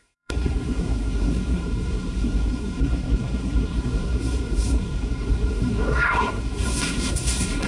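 A house cat gives one short meow about six seconds in, over a steady low background rumble.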